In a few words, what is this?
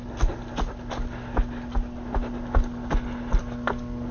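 footsteps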